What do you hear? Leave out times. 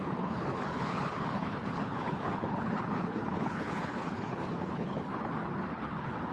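Union Pacific freight train's cars rolling past.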